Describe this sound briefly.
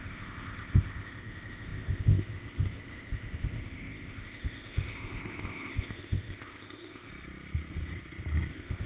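Repeated low knocks and bumps from a helmet-mounted action camera being handled and carried.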